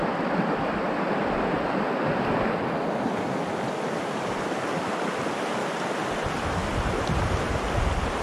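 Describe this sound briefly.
Steady rush of a river running over rapids.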